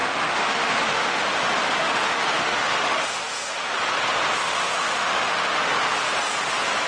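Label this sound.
car wash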